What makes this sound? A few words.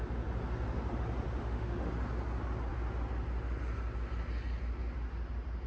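container ship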